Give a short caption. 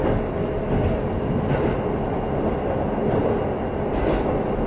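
KiHa 11 diesel railcar running, heard from inside the passenger cabin.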